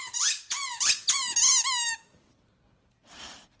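A rubber squeaky dog toy squeaked in a quick run of short, rising squeaks, about three to four a second, as a dog chews it. The squeaks stop about two seconds in, and a short soft rustle follows.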